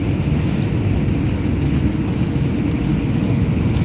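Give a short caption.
Steady outdoor noise.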